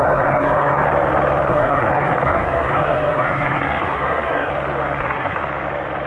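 Steady rushing roar of whitewater and a waterfall, with a low hum under it, gradually fading away to near silence by the end.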